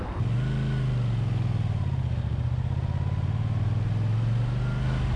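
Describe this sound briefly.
Honda VT250F Integra's 250 cc V-twin engine running on the road.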